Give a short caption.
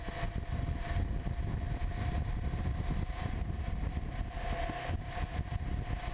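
Kawasaki Ninja 400's parallel-twin engine running at a steady cruise on the move.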